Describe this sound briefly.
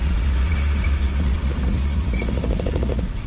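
Land Rover 90's diesel engine heard from inside the cab while driving along a rough lane, a steady low drone.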